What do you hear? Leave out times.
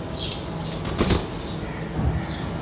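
Alexandrine parakeet moving about and handling a plastic Rubik's cube.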